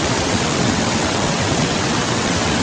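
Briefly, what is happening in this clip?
Fast-flowing floodwater rushing through a street: a steady, even rush of water.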